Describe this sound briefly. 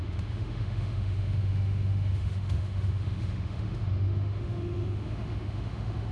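Scania OmniDekka double-decker bus on the move, heard from inside the upper deck: a steady low diesel engine rumble with faint whining tones that rise and fall as it speeds up and slows.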